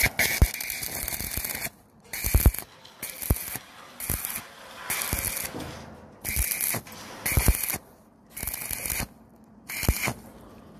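Stick-welding arc on square steel tubing, crackling and hissing in short bursts about a second long. The arc is broken off and restruck again and again, with a few sharp clicks in between.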